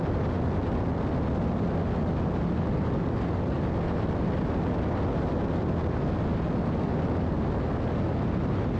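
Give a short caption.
Lake amphibian aircraft's pusher piston engine and propeller running steadily in flight, a loud, unchanging drone.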